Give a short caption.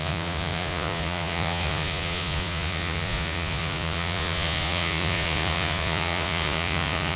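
SY class 2-8-2 steam locomotives standing with a heavy coal train: a steady low rumble and hiss of steam.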